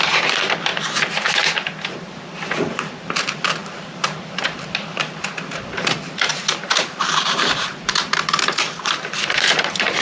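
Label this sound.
paper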